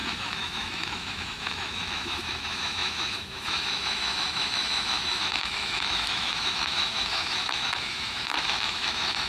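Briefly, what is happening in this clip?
Sokol 310 Soviet AM pocket transistor radio hissing with static from its small speaker, broken by scattered clicks and crackles.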